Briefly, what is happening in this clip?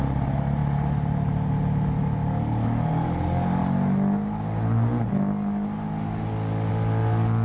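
KTM 1290 Super Adventure S's V-twin engine running at track speed, its note rising and falling with throttle and gear changes, over steady wind rush.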